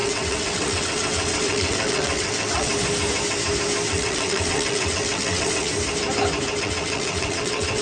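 A motor running steadily, a constant hum over a fast, low chugging.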